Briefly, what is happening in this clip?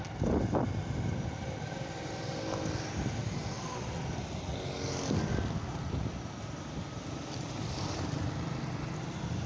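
Riding a small motorcycle.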